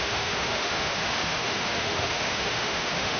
Soundscapes > Nature
This sound was captured in one of the rivers in Trevejo, Spain.